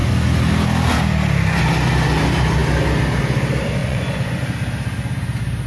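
Motor vehicle engine running with a steady low pulse, swelling about one to two seconds in and then slowly fading.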